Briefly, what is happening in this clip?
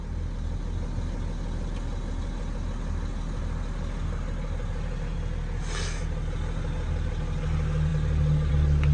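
2012 BMW X5 diesel idling, heard from inside the cabin as a steady low hum.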